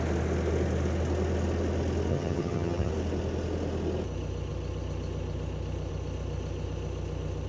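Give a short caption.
Farm tractor's diesel engine running.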